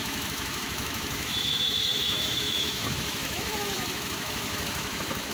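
Scooter engine idling steadily, with a thin high whistle lasting about a second and a half near the middle.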